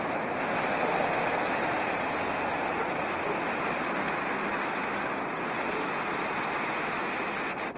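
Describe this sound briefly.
Steady rushing of a shallow river running over rocks.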